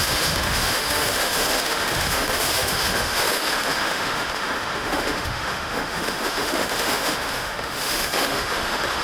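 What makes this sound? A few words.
rain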